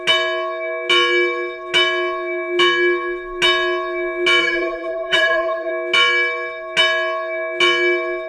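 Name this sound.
church bell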